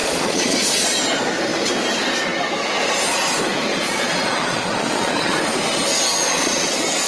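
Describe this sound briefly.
Norfolk Southern double-stack intermodal train rolling past close by: a steady, loud rumble and rattle of steel wheels on rail, with brief high wheel squeals throughout.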